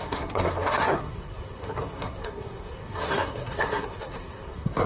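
Hands fitting a blade into a scroll saw's lower blade clamp: faint rubbing and scraping in short bursts, with a sharp click about four and a half seconds in.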